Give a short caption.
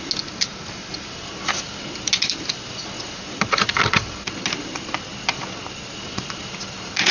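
Plastic LEGO bricks clicking and snapping as they are handled and pressed together, in scattered sharp clicks at irregular intervals.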